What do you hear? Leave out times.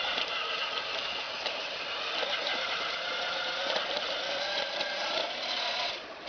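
Battery-powered ride-on toy fire engine driving over paving stones: its electric motor running and plastic wheels rattling over the joints.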